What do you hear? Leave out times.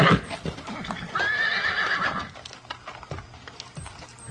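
Horses whinnying.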